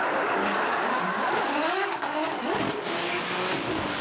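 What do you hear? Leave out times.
A performance car's engine revving up and down over and over, with tyres squealing under hard driving such as drifting.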